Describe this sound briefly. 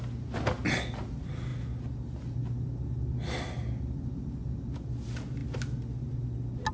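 Steady low hum of a spaceship interior's ambience on a film soundtrack, with scattered soft clicks and a couple of brief rustling swishes.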